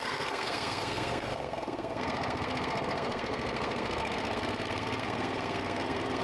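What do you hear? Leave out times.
Small single-cylinder lawnmower engine running, its speed rising and falling several times.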